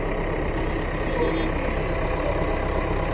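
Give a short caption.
Hyundai Creta's 1.6 CRDi four-cylinder turbo-diesel idling steadily, heard with the bonnet open.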